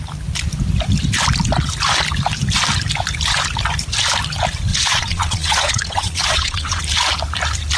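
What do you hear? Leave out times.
Hands scooping and sloshing through shallow muddy water.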